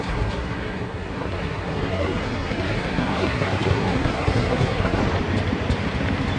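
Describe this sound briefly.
Loaded luggage trolleys rolling over pavement, their wheels and wire frames rattling continuously.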